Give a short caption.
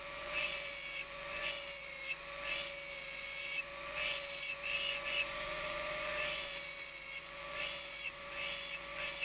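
Engraving drill running steadily, its diamond burr grinding into a water-lubricated crystal vase in repeated high-pitched strokes.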